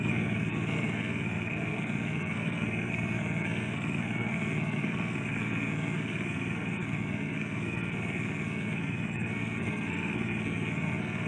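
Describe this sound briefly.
An engine running steadily at idle.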